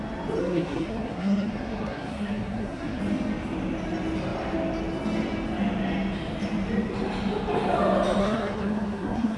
neoscenes: 1 Martin Place, guitarist